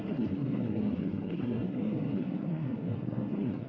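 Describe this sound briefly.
Inside a KiHa 85 series diesel express railcar under way: a steady low drone from the diesel engines, with wheel and rail rolling noise.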